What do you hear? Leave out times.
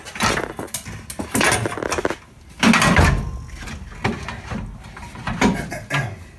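Metal parts being handled: a string of separate clanks and knocks.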